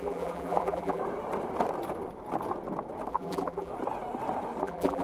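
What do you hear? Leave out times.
A competition robot driving fast across an arena floor. Its wheels give a steady rolling rumble, its motors whine up and down in pitch as it speeds up, slows and turns, and there are several sharp knocks from bumps and impacts.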